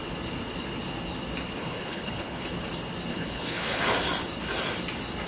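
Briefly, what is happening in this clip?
Crickets chirring steadily.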